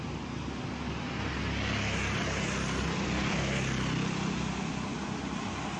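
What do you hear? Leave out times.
Road traffic: motor vehicles passing one after another over a steady engine hum. Each swells and fades, about five in all.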